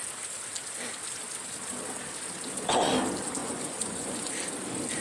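Heavy thunderstorm rain pouring steadily, with scattered drops ticking. About three seconds in comes a single sudden loud burst that dies away within half a second.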